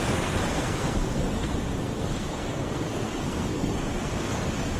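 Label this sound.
ocean waves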